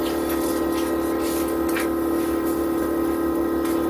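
A machine running in the room gives a steady hum with a constant pitched drone. A few faint clicks sit on top of it.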